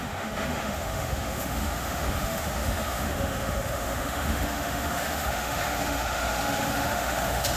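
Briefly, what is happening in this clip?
Genie GTH-5519 telehandler's diesel engine running, its note dipping and recovering several times as it works under load.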